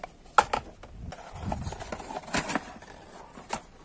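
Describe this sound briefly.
Scissors snipping at the plastic shrink-wrap on a small cardboard box, with the thin film crinkling and tearing as it is cut and peeled away, among irregular small clicks and rustles of handling.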